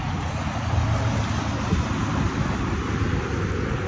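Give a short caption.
Wind rushing over the microphone of a camera on a moving bicycle, with road traffic passing alongside.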